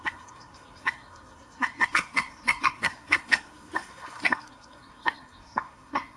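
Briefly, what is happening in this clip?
Common moorhen calls.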